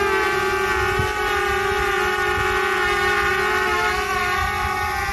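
Small quadcopter drone flying low, its propellers giving a steady buzzing whine whose pitch wavers slightly as it manoeuvres.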